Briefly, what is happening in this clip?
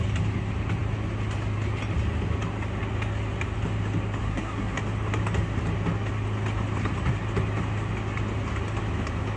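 Engine of a small ride-on park train running steadily with a constant deep hum and rumble as it travels.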